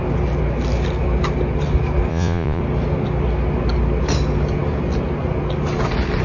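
Occasional light clicks of a fork against a food bowl while eating, over a steady low hum of room ambience.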